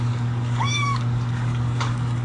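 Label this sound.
kitten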